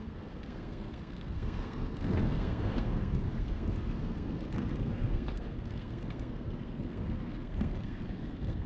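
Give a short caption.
Wind buffeting the microphone of a camera riding along on a bicycle, mixed with tyre and road noise on the asphalt and a few short knocks from bumps.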